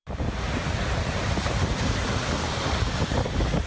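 Storm wind and breaking sea waves, a loud steady rush of wind and surf with wind buffeting the microphone, starting abruptly just after the start.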